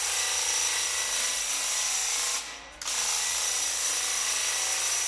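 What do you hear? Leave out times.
Graco Ultra Corded handheld airless paint sprayer's electric pump running as it sprays paint, a steady buzzing hiss with a thin high whine.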